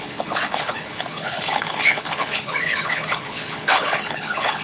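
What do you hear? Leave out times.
Irregular clinks, taps and scraping of small metal parts and hand tools being handled.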